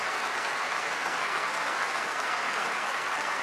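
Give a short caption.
A large audience applauding in a standing ovation: dense, even clapping that breaks out suddenly and holds at a steady level.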